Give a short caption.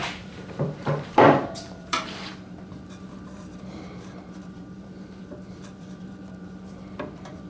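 Hands fitting a rubber hose at a small engine's plastic air cleaner housing: light clicks and rubbing.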